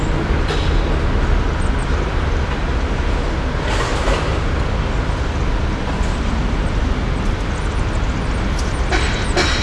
Elgar Rd S, Reading, UK - Construction sounds of 112 new apartments across the river from my house
Across the river from me they are building 112 apartments. Sony M10 with Primo boundary array.